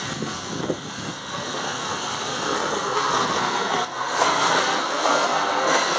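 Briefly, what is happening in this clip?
Heavy rain pouring down in strong wind.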